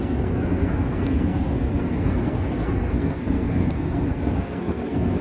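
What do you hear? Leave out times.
Steady low rumble of a large oil tanker under way, with wind buffeting the microphone on deck.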